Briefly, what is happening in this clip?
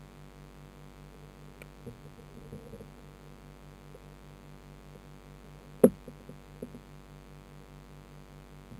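Steady, pulsing hum of the tank's aquarium filter pump heard underwater.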